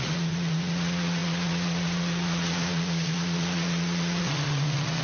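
Jet ski engine running at speed over a steady rush of wind and water. The engine note drops a little about four and a half seconds in.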